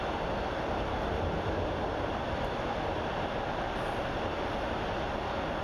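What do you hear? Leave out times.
A TTC Bombardier T1 subway car running at a steady speed, heard from inside the passenger cabin: a loud, constant rush of wheels on rail and running gear.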